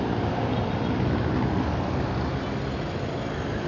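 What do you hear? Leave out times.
Road traffic.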